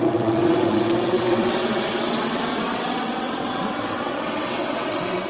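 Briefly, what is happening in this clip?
The twelve four-stroke O.S. 10 cc model engines of a large RC Dornier Do X flying boat running together in flight, a layered engine drone. Its pitch shifts as the model passes overhead, and the sound grows steadily fainter as it flies off.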